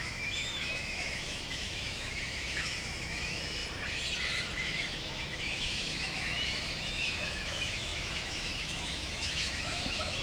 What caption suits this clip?
Soundscapes > Urban
Hundreds of flying foxes (acerodon jubatus) at Puerto Galera. (take 3) I made this recording at dusk, in Puerto Galera (Oriental Mindoro, Philippines) while hundreds (maybe thousands ?) flying foxes were screaming and started to fly. In the background, one can hear the noise and hum from the town. Recorded in July 2025 with a Zoom H5studio (built-in XY microphones). Fade in/out applied in Audacity.